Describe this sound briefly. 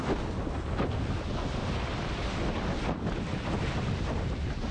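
Strong wind buffeting the microphone of a camera on a sailing windsurf rig, mixed with water rushing past the board on choppy water.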